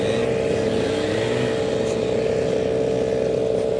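A small engine droning at one steady pitch.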